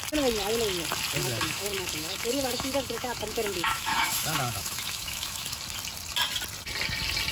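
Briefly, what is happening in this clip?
Fish steaks shallow-frying in oil in a wide iron kadai, sizzling steadily, with a few sharp clinks of a metal spatula against the pan.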